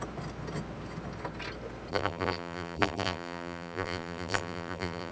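Hex screwdriver turning a bolt into a steel base and aluminium extrusion: scattered, irregular small metallic clicks and taps as the bit seats and the bolt is run in.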